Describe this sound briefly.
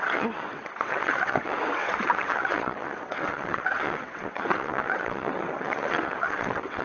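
Racing kayak paddle strokes splashing and water rushing and sloshing past a K1 hull, heard up close.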